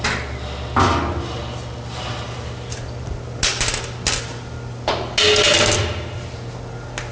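Metal clanks and rattles from the stainless-steel cover and body of a Stokes Model 21 single-arm mixer as the cover is opened and handled, loudest about two-thirds of the way through, over a steady low hum.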